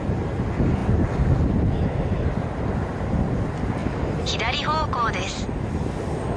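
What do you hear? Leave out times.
Strong wind buffeting the microphone of a camera carried on a moving bicycle, a steady low rumble that never lets up, with road traffic passing alongside in the later part.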